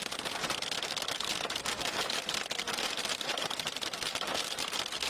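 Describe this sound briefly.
Heavy rain pelting a vehicle's roof and glass, heard from inside the car as a steady, dense crackle of drops striking.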